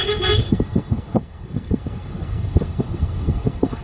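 A vehicle horn toots once, briefly, at the very start. After it come irregular low thumps and rumble from wind and motion on the microphone of a moving vehicle.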